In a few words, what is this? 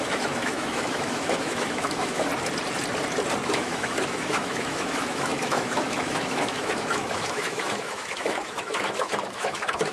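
water lapping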